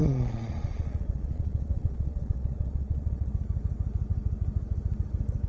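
2014 Indian Chief Vintage's Thunder Stroke 111 air-cooled V-twin idling steadily at a standstill, with an even pulsing beat.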